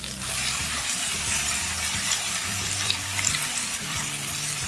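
Butter and olive oil frying with onion and garlic in a stainless steel pot as cubes of cabotiá squash are added: a steady sizzle with scattered small crackles.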